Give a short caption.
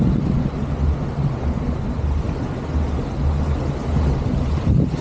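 Loud, steady wind rumble on the action camera's microphone while cycling along the beach.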